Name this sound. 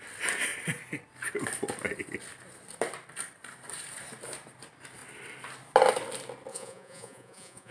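plastic cup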